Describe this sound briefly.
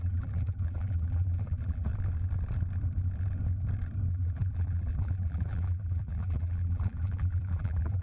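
Mountain bike descending a gravel forest track: a steady low wind rumble over the camera's microphone with tyre noise on the dirt, and frequent small clicks and knocks from stones and the rattling bike.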